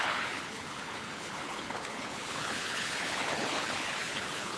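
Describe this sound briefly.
Sea waves washing in and drawing back.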